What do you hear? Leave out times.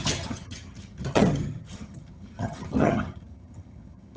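Two Golden Retriever–English Cocker Spaniel mix dogs play-wrestling on a leather sofa: scuffling and rubbing against the leather, with a few short dog vocalizations.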